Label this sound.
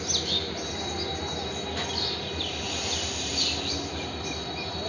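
bird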